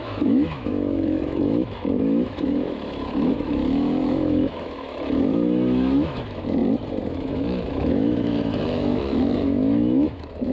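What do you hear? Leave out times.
Off-road dirt bike engine revving up and down over and over as it picks its way over rough, rocky ground.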